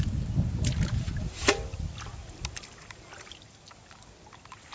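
Splashing and sloshing of shallow muddy paddy-field water as a man wades and works barefoot at its edge, over a low rumble for the first second and a half. About one and a half seconds in comes one sharp clank with a brief ring, from the aluminium bowl being set down.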